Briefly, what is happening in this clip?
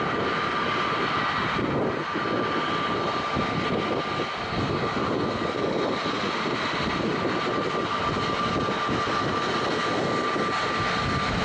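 Airbus A320neo airliner taxiing, its CFM LEAP-1A turbofans running at taxi power.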